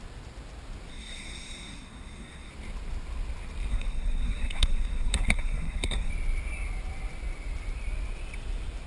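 Wind rumbling on a GoPro camera's microphone, swelling and easing, with a few faint clicks a little past the middle.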